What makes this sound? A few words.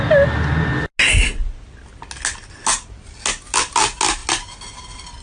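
clicks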